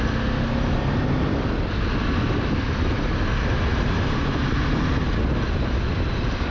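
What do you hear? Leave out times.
Motorcycle running steadily as it is ridden along a rough road, with engine and rushing noise, heaviest in the low range.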